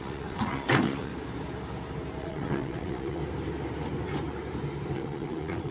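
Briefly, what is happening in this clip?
Kobelco SK200 hydraulic excavator's diesel engine running steadily under load while digging a ditch in wet mud, with a steady tone that comes and goes as the arm works. Several sharp clanks from the bucket and its linkage.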